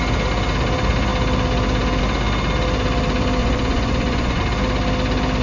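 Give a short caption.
Autocar roll-off garbage truck's engine running at a steady raised speed while the hydraulic tarp arm works.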